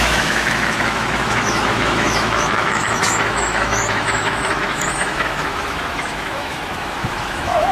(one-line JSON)
{"title": "via S. Maria, Parabiago, traffico in via S. Maria", "date": "2007-09-15 16:16:00", "description": "traffico in via S. Maria (settembre 2007)", "latitude": "45.56", "longitude": "8.95", "altitude": "182", "timezone": "Europe/Rome"}